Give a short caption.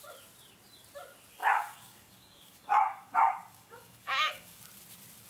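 Havanese puppies barking in play.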